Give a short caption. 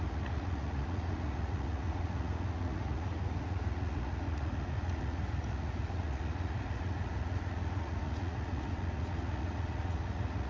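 Diesel railcar idling while standing at the platform.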